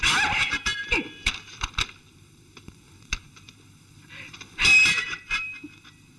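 Sword blades clashing: a quick flurry of ringing metal clangs and clicks in the first two seconds, then one loud clash about five seconds in that rings on briefly.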